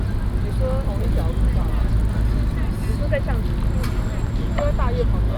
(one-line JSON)
{"title": "Main library, National Taiwan University - In the Plaza", "date": "2016-03-04 17:50:00", "description": "in the university, In the Plaza, Traffic Sound, Bicycle sound", "latitude": "25.02", "longitude": "121.54", "altitude": "17", "timezone": "Asia/Taipei"}